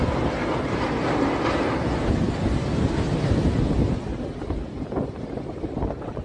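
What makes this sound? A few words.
wind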